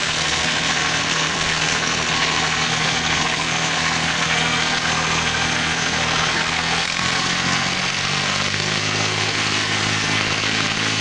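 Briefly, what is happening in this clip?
Diesel tractor engine running steadily, fuelled by an 80% jatropha biodiesel and 20% diesel blend.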